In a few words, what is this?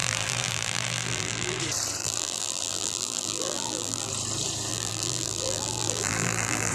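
simmering stew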